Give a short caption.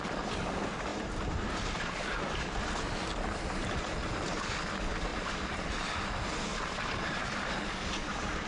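Wind rushing over the microphone while a mountain bike rolls fast down a dry dirt singletrack, its tyres on dirt and gravel, with small rattles and knocks from the bike over the bumps.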